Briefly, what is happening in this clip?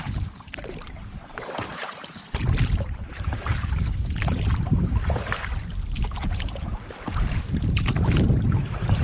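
Oars splashing and dipping as a small one-person PVC inflatable rowboat is rowed across open water.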